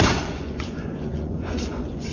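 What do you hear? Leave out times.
Double-bit axe chopping into a wooden round.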